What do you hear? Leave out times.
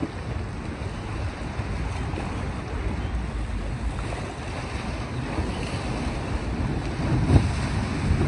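Sea waves washing steadily against the rocky shore, with wind noise on the microphone and a few low thumps of wind buffeting.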